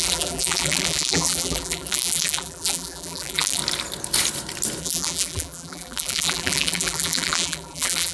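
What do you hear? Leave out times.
Clear slime packed with pink and blue beads being squeezed and pressed in the hands: dense crackling and popping in repeated squeezes, with wet squishing between them.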